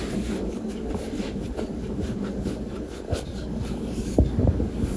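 A hand stroking and rubbing a greyhound's head and short fur: faint soft rustling, with a few light bumps in the second half.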